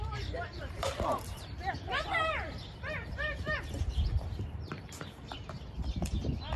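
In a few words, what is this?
wiffle ball bat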